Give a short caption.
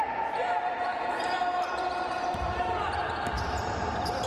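Basketball being bounced on a hardwood court in a large, echoing sports hall, with players' voices. A steady tone runs underneath and changes pitch a few times.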